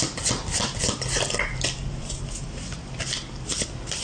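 A deck of tarot cards being shuffled overhand, one hand pulling cards off the deck held in the other. It makes a soft run of card flicks and slaps at about four a second, thinning out in the middle.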